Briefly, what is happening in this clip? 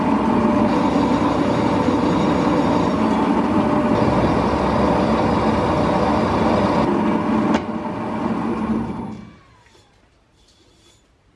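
Drill press running and a twist drill cutting into a thick-walled metal cylinder.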